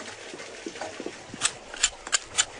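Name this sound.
dog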